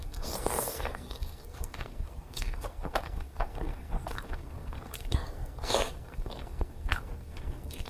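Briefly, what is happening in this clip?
Close-up chewing and biting of meat curry and biryani rice eaten by hand: a dense run of wet mouth clicks and smacks.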